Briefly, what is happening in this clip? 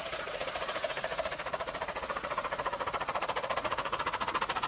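15-inch gauge miniature steam train approaching and passing. The locomotive's rapid exhaust beats and wheel noise grow steadily louder as it nears.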